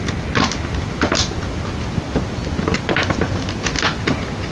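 Clear plastic packaging crinkling and clicking as it is handled and yarn is pushed through a small slot cut in it: a handful of short, separate crackles.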